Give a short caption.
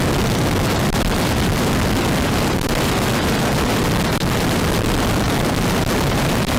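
Yamaha R3's 321 cc parallel-twin engine running steadily at highway speed, mixed with heavy wind rushing over the microphone. The sound is loud and even, without a break.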